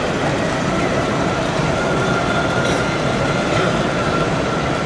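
O gauge model train running along the layout track, its coaches rolling past with a faint steady whine, over the even background noise of a busy exhibition hall.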